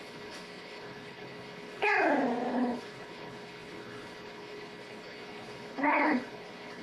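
A puppy yelping during a play fight: a loud cry about two seconds in that falls in pitch over about a second, then a shorter cry a few seconds later.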